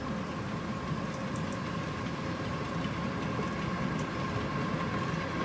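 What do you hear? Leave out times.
A 7¼ inch gauge miniature railway locomotive and its passenger coaches running along the track, a steady rumble with a steady high whine that grows gradually louder as the train approaches.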